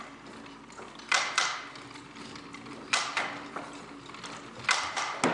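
Wooden handloom being worked, knocking sharply in pairs about every one and a half to two seconds.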